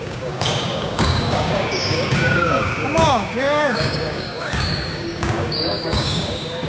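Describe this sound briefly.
Basketball game in a gym: the ball bouncing on the hardwood court and sneakers squeaking, under steady crowd chatter and shouting that echoes around the hall.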